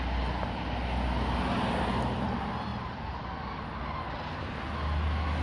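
Steady outdoor background rumble, swelling near the start and again near the end.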